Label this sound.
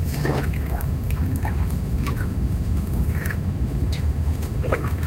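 water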